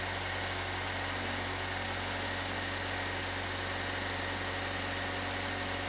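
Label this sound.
car engine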